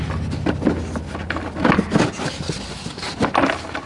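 Hard plastic air filter housing lid of an Audi Q3's airbox being set down over the new filter and pressed into place: a few short plastic knocks and clicks with some rubbing.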